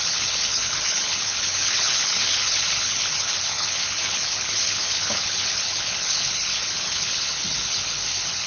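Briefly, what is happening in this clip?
Turmeric-and-salt-coated small prawns frying in hot oil in an iron kadai.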